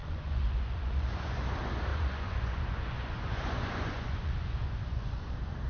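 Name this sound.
ocean waves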